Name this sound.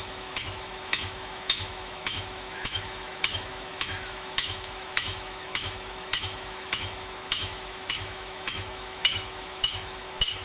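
hammer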